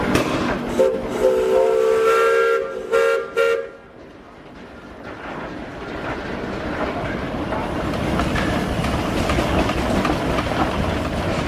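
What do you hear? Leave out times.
1906 Frick steam traction engine running as it drives along.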